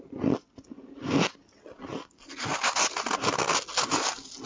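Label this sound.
ice eating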